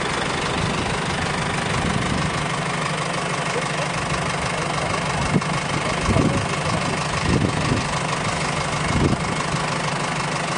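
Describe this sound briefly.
A vehicle engine idling steadily.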